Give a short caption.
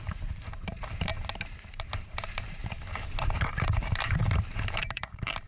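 Alpine skis scraping and hissing over packed snow on a downhill run, with a grainy crackle from the edges.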